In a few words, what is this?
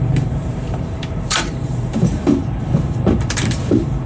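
workbench tools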